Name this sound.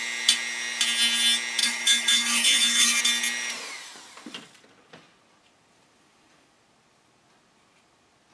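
rotary tool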